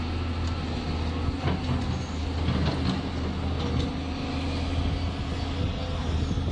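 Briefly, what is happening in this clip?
Volvo EC240 excavator's diesel engine running steadily with a deep hum, with sharp knocks now and then.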